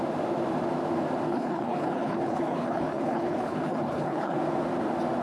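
Steady cabin noise inside a Boeing 737-700 in flight: a constant rush of airflow and the drone of its CFM56-7B engines, with a faint steady hum.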